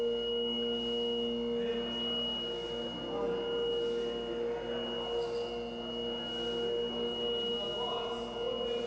Matulji, Croatia, Sport Venue - Under Construction